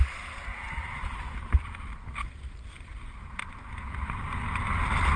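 Wind rushing over a GoPro's microphone in paraglider flight: a low rumble with two sharp knocks, about half a second and one and a half seconds in, growing louder near the end.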